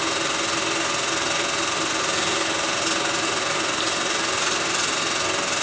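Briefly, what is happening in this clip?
Film projector running: a steady mechanical whir with hiss and faint rapid clatter, unchanging throughout.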